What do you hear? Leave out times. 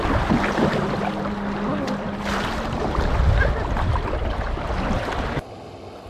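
Water splashing and sloshing around a canoe being paddled, with scattered knocks.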